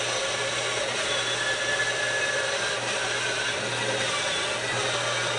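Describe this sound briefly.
Bandsaw running and cutting a curve through a thick red cedar board: a steady motor hum under the hiss of the blade in the wood.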